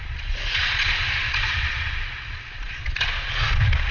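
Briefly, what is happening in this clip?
Ice hockey skates carving and scraping on the ice in repeated hissing swells, with several sharp clacks of sticks and puck.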